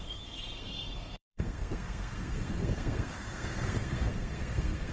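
City road traffic heard from a moving motorbike: scooter and car engines running, with tyre and road noise. After a brief dropout about one and a half seconds in, it rises a little in level.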